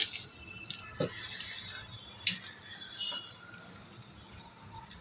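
A few light jingling clinks and taps of a steel kadhai being handled as dry chowmein noodles are laid into its heating water, over faint room noise.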